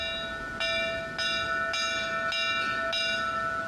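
A metal bell struck over and over, about once every 0.6 seconds, each clang ringing on into the next: the warning bell of a vintage fire engine.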